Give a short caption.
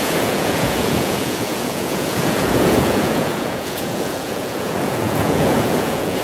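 Ocean surf.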